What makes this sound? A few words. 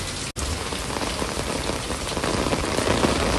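rain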